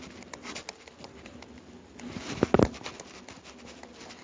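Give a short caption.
Stylus tapping and ticking on a tablet touchscreen while handwriting numbers: a scatter of faint irregular clicks.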